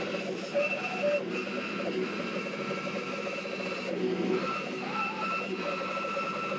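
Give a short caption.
Bandsaw running and cutting lengthwise through a block of micarta, a steady machine sound with a high tone from the cut that comes and goes.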